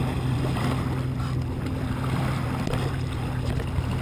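Lake water lapping and washing around a camera sitting right at the water's surface, over a steady low hum. One sharp click a little before three seconds in.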